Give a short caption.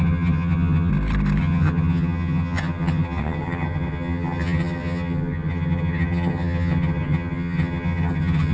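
HPI Baja 5SC's small two-stroke petrol engine running close to the onboard camera, its level wavering a little.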